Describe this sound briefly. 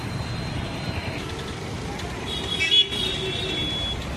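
Town-street traffic: motorcycles and cars passing, with a few short vehicle horn toots.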